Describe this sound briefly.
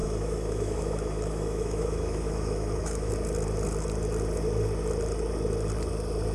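Boat motor heard underwater through the hull and water.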